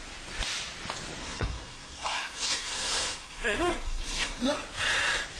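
Three sharp knocks in quick succession, about half a second apart, from a wooden spoon striking. They are followed by short breathy bursts and brief voice sounds from the people playing.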